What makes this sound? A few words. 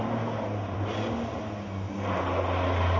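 car engine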